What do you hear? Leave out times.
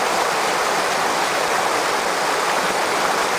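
Shallow rocky stream running: a steady rushing of water over stones, unchanging throughout.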